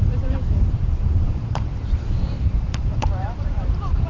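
Hands striking a volleyball: one sharp smack a little under two seconds in, then two more about a third of a second apart near the end. Under them is a steady low wind rumble on the microphone, with faint voices.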